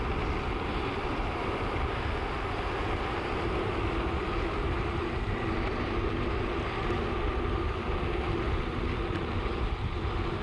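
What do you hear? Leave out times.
Steady rush of wind and road noise from a road bicycle riding at speed, buffeting the camera microphone.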